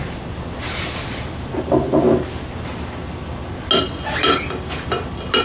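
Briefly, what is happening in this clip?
Glazed stoneware pottery clinking and knocking as pieces are picked up and set down on wooden shelves and against one another. About a dozen short knocks come at irregular intervals, a few of them sharper and louder than the rest.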